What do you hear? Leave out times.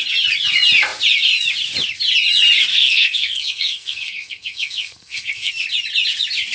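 A flock of month-old chicks peeping continuously, many short high cheeps overlapping.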